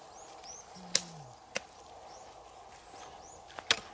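Hoe chopping into hard, dry cracked mud: a few sharp knocks, two well apart and then a quick cluster of three near the end.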